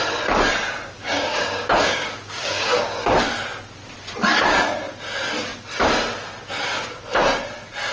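Feet in trainers landing on the floor from side-to-side bounding jumps, a thud about every second and a half.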